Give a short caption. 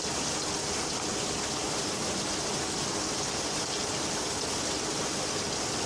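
Steady rain falling and splashing on surfaces during a severe storm, an even hiss with no let-up.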